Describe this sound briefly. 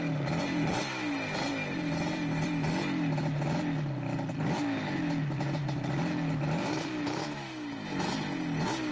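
Yamaha Banshee quad's twin-cylinder two-stroke engine running and being revved, its pitch rising and falling again and again.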